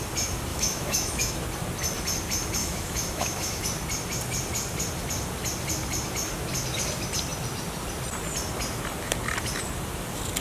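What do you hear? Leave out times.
Woodland wildlife chirping.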